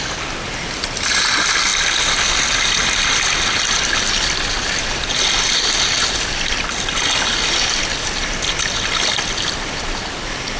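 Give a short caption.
Water rushing and lapping along a paddled kayak's hull at sea, with small splashes and drips.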